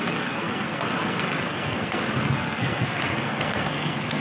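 City street background: a steady low traffic rumble under a hiss, with a few faint ticks.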